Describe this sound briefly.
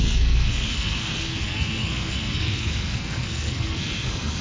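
Outdoor natural ambience.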